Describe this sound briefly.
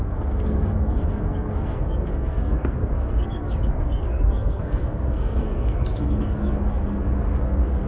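Wind rumbling on the microphone over water lapping against an inflatable boat's hull, with a steady low hum running underneath.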